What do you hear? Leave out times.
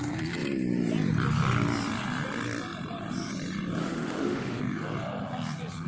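Motocross dirt bike engines revving as the bikes race past on a dirt track.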